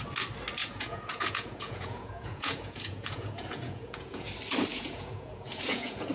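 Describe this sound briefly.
Irregular clicks and taps of a screwdriver and screws against a monitor's metal chassis and power board as screws are taken out, over a low steady hum.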